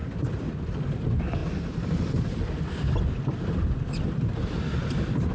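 Small boat under way at speed across a lake: a steady low churning of hull and water, with scattered light clicks.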